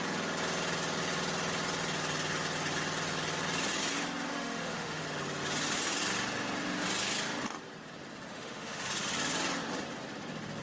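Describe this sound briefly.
A 1986 Ford F-250's engine running at the tailpipe while still cold after sitting unused, smoking.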